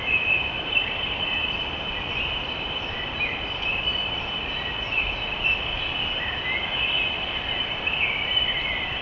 A hidden place
An island in the river
the city is all around
still
the river is listening
to what is thrown into it
to people long ago
and far away
to the one
who came
to listen alongside
even
to you